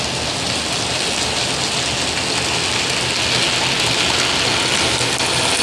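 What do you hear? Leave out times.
Model railway trains running along the track: a steady rushing hiss of wheels on rail and motor hum.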